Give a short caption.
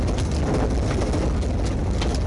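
Strong wind blasting the microphone.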